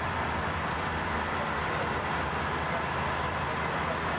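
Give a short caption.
A boat engine running steadily as a low drone, heard on board a fishing trawler, under a constant rushing noise of wind and water.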